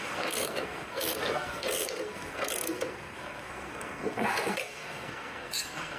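Ratchet wrench clicking in short back-and-forth strokes, about four strokes in the first three seconds and a couple more later, tightening the fastener on the auger's splined shaft end.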